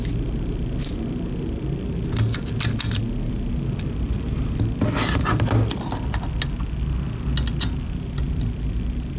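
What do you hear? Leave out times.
Sporadic light clicks and clinks of small metal parts of a Rolleiflex Standard camera (a gear assembly and the body casting) being handled.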